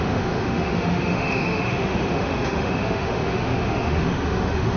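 Busan Metro 1000-series subway car with Toshiba PMSM drive, running between stations and heard from inside the car: a steady rumble of wheels and running gear. A thin high whine sets in just after the start and fades about a second before the end.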